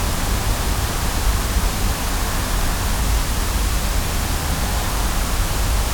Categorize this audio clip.
Soundscapes > Nature